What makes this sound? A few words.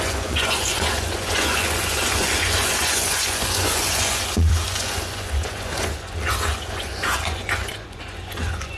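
frying pan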